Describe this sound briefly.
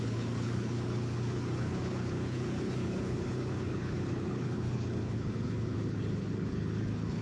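Quad (ATV) engine running at a steady pace while being ridden.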